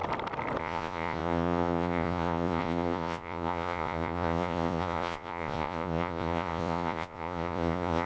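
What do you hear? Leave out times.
Wind rushing over the microphone of a camera on a moving bicycle, a steady, loud noise throughout the ride.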